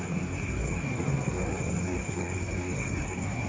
Soundscapes > Other
250729 2928 PH Early morning in a calm filipino suburban area
Early morning atmosphere in a calm Filipino suburban area, with fog horn. I made this recording at about 4:00AM, from the terrace of a house located at Santa Monica Heights, which is a costal residential area near Calapan city (oriental Mindoro, Philippines). One can hear the atmosphere of this place early morning, with crickets and other insects chirping, as well as very distant roosters,, fishermen’s motorboats, machineries, cows mowing, dog barking, and more. At #12:10, one can hear clearly the fog horn of a ship leaving the harbour of the city. Recorded in July 2025 with an Olympus LS-P4 and a Rode Stereo videomic X (SVMX). Fade in/out applied in Audacity.
motorboat, rooster, early-morning, soundscape, calm, roosters, dog, breeze, dogs